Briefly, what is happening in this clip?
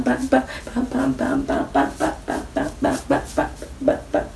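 A woman's voice in a quick, even string of short wordless syllables at a nearly steady pitch, humming or chanting in time with her arm exercise.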